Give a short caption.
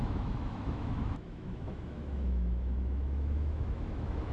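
Wind rushing over the microphone together with tyre and road noise from a moving car, a steady heavy rumble with no voices.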